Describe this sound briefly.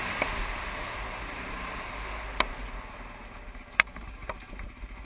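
Trail bike engine running as it is ridden up a dirt track, revving up in places.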